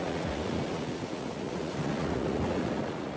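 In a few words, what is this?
wind and water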